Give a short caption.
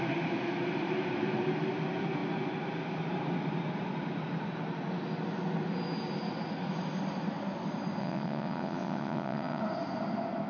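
Athens Metro Line 3 train pulling out of an underground station, its motors whining up in pitch as it accelerates over steady high-pitched tones.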